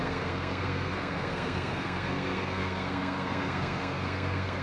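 Heavy truck engine running steadily, powering the truck-mounted knuckle-boom crane while kerbstones are offloaded.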